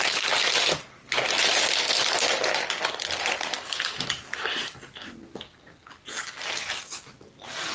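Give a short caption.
A paper burger wrapper crinkling and rustling in the hands as it is peeled back and folded around the burger.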